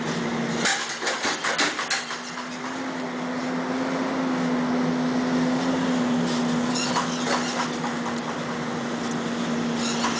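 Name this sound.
machine hum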